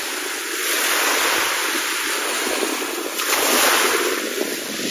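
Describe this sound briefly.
Wind buffeting the microphone, with sea water washing and lapping.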